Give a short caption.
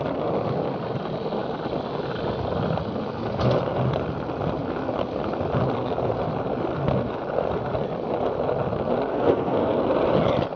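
Plarail battery-powered toy train carrying a small camera, its motor and gears whirring steadily as its plastic wheels roll along plastic track, with a few sharp clicks from the rail joints.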